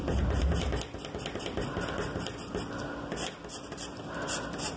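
Pencil lead scratching on paper in a run of short, quick hatching strokes.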